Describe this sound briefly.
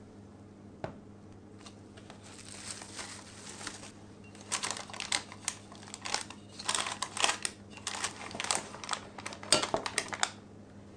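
Plastic wrap and parchment (cooking) paper crinkling in irregular crackles as a cake is unwrapped and lifted out of its round metal pan, in two long spells with a pause between them.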